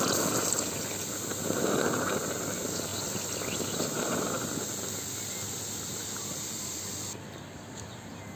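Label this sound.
heat exchanger flushing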